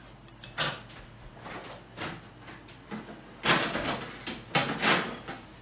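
Knife and fork scraping and clinking against a ceramic plate as food is cut: about five short, sharp strokes, the loudest in the second half.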